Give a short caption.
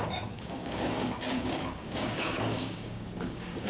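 Cutlery and dishes clinking and knocking.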